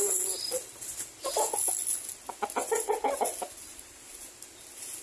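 Chickens clucking quietly: a couple of short calls about a second in, then a quick run of clucks around two and a half seconds in.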